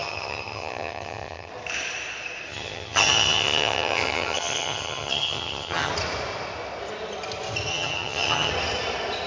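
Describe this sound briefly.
Badminton doubles rally.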